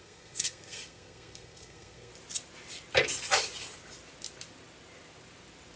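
Mostly near silence, broken by a few faint, brief rustles of a plastic piping bag of spackle being squeezed to pipe a cake border; the clearest comes about two and a half seconds in.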